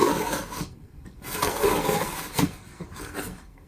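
Cardboard mailer box's packing tape being cut open with a blade: two scratchy scraping strokes, each under a second, and a sharp click about two and a half seconds in.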